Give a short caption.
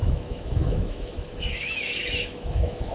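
Bush ambience: an insect chirps in a rapid, even, high-pitched pulse throughout while birds call now and then.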